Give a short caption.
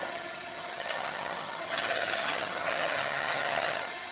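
Electric hand mixer beating three eggs in a bowl.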